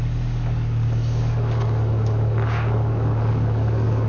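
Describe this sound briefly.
Car engine and road noise heard from inside the cabin.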